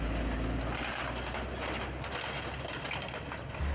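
Heavy dump truck crossing a steel-plated bridge deck: the engine runs with a low steady hum while the deck plates clatter and knock irregularly under its wheels.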